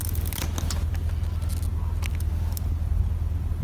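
Bypass pruning shears cutting through a dormant grapevine cane: one sharp snap about half a second in, followed by a few fainter clicks of the blades.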